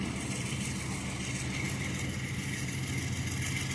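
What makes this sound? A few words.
diesel locomotive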